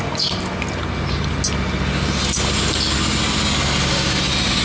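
A motor vehicle's engine running steadily, its hum slowly growing louder over the first few seconds.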